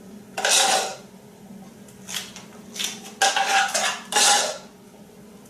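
A metal spoon scraping and clinking against a non-stick cooking pot as thick custard is scooped out of it: about five scrapes, starting about half a second in, the last and loudest ones near the end.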